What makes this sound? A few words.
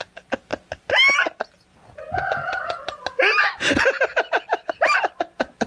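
laughter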